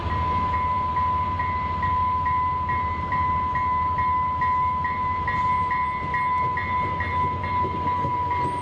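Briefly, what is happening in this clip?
UTA FrontRunner commuter train arriving.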